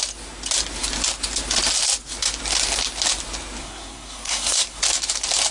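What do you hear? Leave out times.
MoYu Weilong 3x3 speed cube being turned fast in a timed solve.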